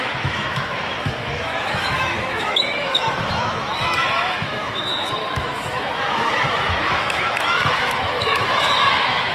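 Volleyball rally in a large sports hall: a few sharp slaps of the ball being passed and hit over a steady din of many overlapping voices echoing around the hall.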